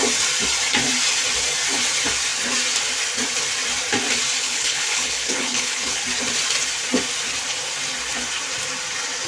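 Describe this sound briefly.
Chopped onions sizzling steadily in hot oil in a non-stick kadai while being fried toward browning.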